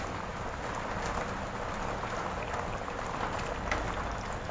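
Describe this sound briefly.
Fish curry simmering in a kadai: faint bubbling with scattered small pops and crackles.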